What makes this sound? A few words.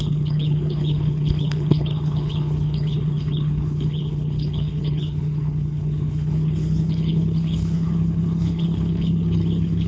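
ferry engine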